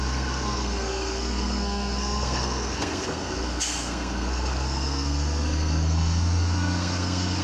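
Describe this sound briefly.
Old Mack MR garbage truck's diesel engine running.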